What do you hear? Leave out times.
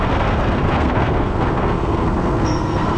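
Steady, loud wind noise buffeting the microphone, as on a camera carried by a moving rider.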